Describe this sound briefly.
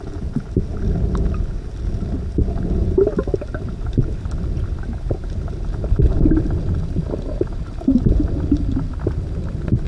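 Muffled underwater sound through an action camera's waterproof housing: a low rumble of water with many scattered sharp knocks and clicks.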